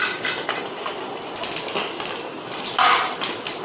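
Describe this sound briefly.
Hard plastic toys knocking and clattering on a tiled floor as a baby macaque handles and drops them.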